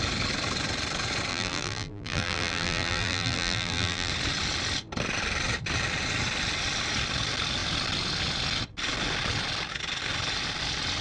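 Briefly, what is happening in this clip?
Half-inch Sorby gouge roughing a large blue pine bowl blank spinning on a wood lathe at about 350 RPM: a steady, loud cutting and scraping noise of the tool on the turning wood. It breaks off briefly several times when the gouge leaves the wood.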